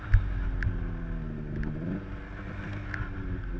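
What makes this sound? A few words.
snowmobile engine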